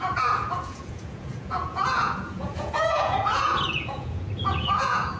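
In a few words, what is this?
chicken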